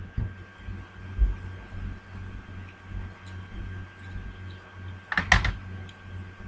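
Computer keyboard keys clicking, with a quick cluster of sharp clicks about five seconds in and a single click a little later, over soft low thumps and a faint steady electrical hum.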